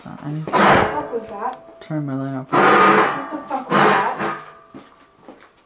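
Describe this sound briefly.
Amplified breath-like hissing.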